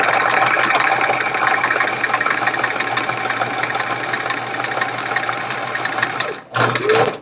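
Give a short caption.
Sewing machine stitching a seam through patchwork while piecing half-square triangles.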